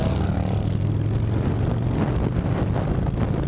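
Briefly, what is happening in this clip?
Motorcycle engine riding at highway speed.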